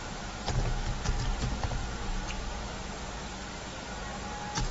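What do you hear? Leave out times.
Computer keyboard typing: faint, irregular key clicks.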